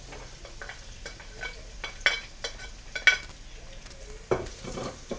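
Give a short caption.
Sliced onions tipped into hot oil in a pot, sizzling as they start to fry.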